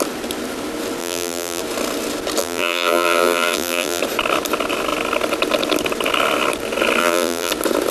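Scraping and rubbing on a rusty pocket-knife blade as rust is cleaned off with a pointed wooden stick and a cloth. A burst of harder scraping comes about two and a half seconds in, followed by lighter, stop-start scratching with small clicks.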